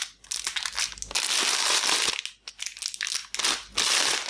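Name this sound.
cellophane wrapper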